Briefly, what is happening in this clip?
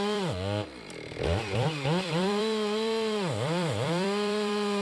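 Stihl MS462 C-M two-stroke chainsaw bucking logs.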